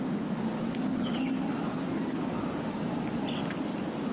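Steady low drone of a distant motor, with a few short, high bird chirps about one and three seconds in.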